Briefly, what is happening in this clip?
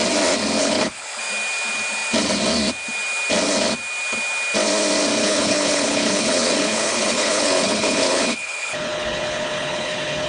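Cordless jigsaw with a 10 TPI blade cutting through fibre-cement board and the chipboard beneath, in several bursts with short stops, over the steady hum of a dust-extraction vacuum on a hose. The blade struggles and is quickly blunted by the fibre-cement.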